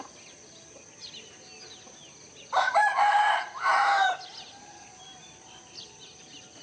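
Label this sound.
rooster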